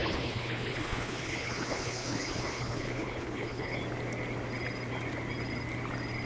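Outdoor background ambience: a steady hiss and a low hum, with short high chirps repeating about twice a second from about halfway through.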